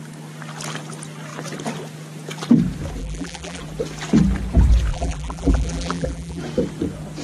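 A hooked channel catfish splashing and thrashing at the surface beside a small fishing boat as it is brought in by hand, with irregular splashes and thumps starting about two and a half seconds in. Before that, only a faint steady hum.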